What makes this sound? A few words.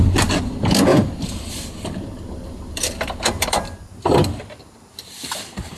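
truck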